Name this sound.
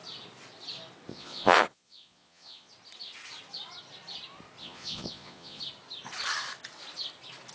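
bird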